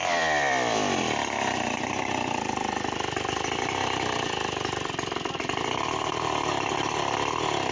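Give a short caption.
Chainsaw cutting into a melinjo tree, its engine note rising and falling over and over.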